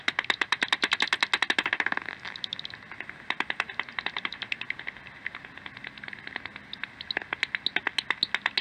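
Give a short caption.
Bat echolocation calls made audible by a bat detector, heard as fast trains of dry clicks and pops. They come in three long bouts.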